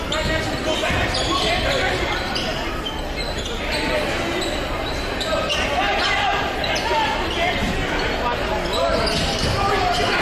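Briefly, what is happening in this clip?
Indoor basketball game sound: a basketball bouncing on a hardwood court, with the voices of players and spectators carrying through the echoing gym.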